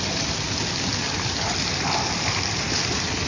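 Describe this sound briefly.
Steady rush and splash of fountain water jets spraying into a shallow pool.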